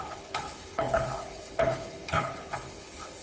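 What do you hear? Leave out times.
Black plastic spatula stirring and scraping onions, curry leaves and green chillies through hot oil in a nonstick frying pan, knocking against the pan at an irregular pace. A light sizzle of the spices tempering runs underneath.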